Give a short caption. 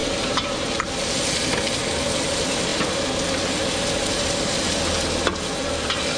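Noodles and vegetables sizzling in a hot wok while being stir-fried.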